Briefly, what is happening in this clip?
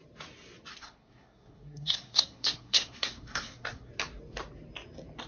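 Handling noise from a phone being moved and gripped.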